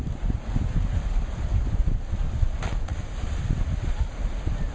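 Wind buffeting the microphone in a steady low rumble over the wash of ocean surf against rock. A short sharp burst of noise comes a little past halfway.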